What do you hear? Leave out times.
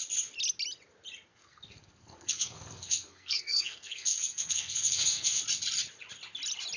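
A flock of budgerigars chattering and warbling.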